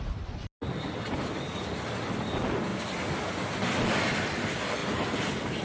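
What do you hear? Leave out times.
Storm-force wind blasting over a phone microphone: a loud, continuous rushing roar with rattling clatter as building-site panels and cladding are ripped loose.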